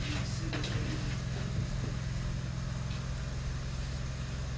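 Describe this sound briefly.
A handheld power grinder working on the aluminum boat deck.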